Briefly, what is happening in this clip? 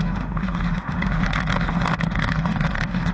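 Continuous riding noise from a bike-mounted camera on a rough dirt trail: a steady low rumble with many knocks and rattles as the bike goes over bumps.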